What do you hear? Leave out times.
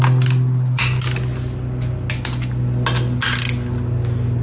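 Torque wrench clicking and ratcheting as the GM TH350 valve body bolts are torqued down to about 156 inch-pounds, with a string of sharp, irregular clicks.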